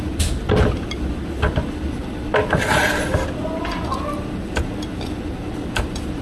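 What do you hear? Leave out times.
Tomatillos dropped by hand into a plastic blender jar.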